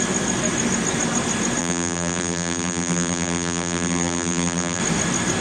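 Steady rain with the continuous low hum of idling railway machinery beside a stationary train.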